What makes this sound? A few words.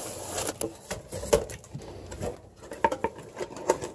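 packaging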